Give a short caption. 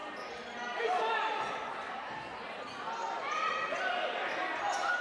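Basketball dribbling on a hardwood gym floor, with overlapping shouting voices of players and spectators echoing around the hall.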